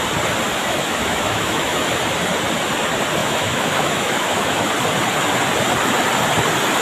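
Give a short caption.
Fast mountain stream rushing over boulders, with a waterfall close behind: a steady, unbroken rush of water.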